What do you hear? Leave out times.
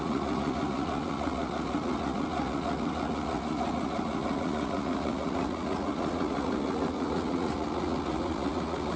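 Cummins V8 diesel engine on a test stand, running at idle through short open exhaust stacks.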